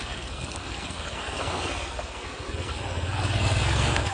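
Motorcycle engine running under way, getting louder about two and a half seconds in, over a steady rushing noise.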